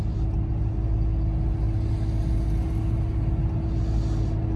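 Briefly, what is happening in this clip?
Steady engine and road rumble heard from inside a car's cabin as it drives, with a steady hum throughout.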